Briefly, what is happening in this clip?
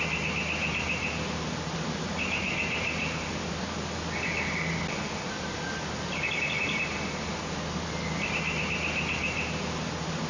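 A small animal chirping.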